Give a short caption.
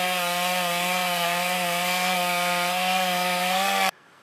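Two-stroke chainsaw running at full throttle as it cuts into a tree trunk, a steady high engine note.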